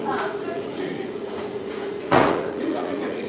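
Low murmur of people talking over a steady hum, with one sharp, hard knock about halfway through.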